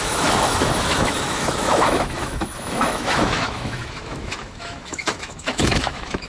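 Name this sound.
sail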